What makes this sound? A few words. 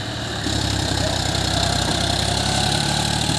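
tractor engine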